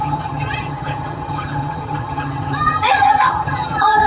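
A young child calling out in a high-pitched voice, twice in quick succession about three seconds in, over a steady low hum and faint voices.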